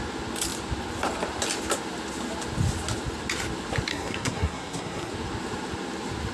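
Scattered light clicks and taps from wires and plastic parts being handled, over a steady electrical hum.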